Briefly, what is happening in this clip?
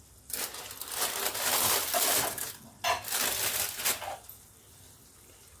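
Aluminium foil crinkling and rustling as it is peeled back off a pot of steamed rice, in three bursts.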